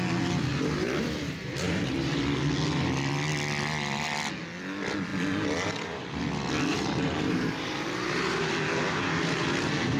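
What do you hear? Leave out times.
Several motocross bikes on the track, their engines revving up and down in pitch over and over as riders accelerate and shift, under a steady rush of engine and wind noise.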